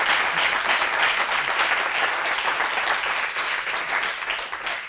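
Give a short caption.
Audience applauding.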